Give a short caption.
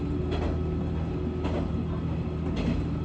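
Diesel railcar running.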